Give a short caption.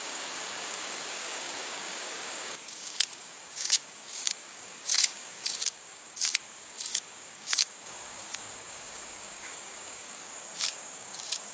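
Steady high chirring of insects throughout.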